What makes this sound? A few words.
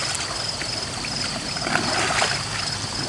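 paddle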